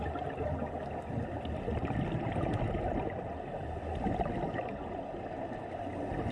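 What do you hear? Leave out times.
Underwater sound picked up by a diver's camera: a steady, muffled low rumble of water and exhaled bubbles.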